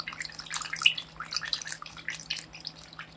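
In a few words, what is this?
water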